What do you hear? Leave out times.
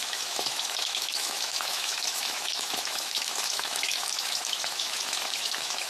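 Potato-starch-coated chicken wings deep-frying in hot oil, left unturned in their first minute: a steady, dense sizzle of bubbling oil full of fine crackles.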